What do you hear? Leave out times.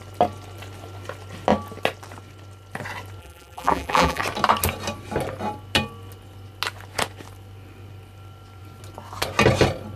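Crab and leeks sizzling in a pot.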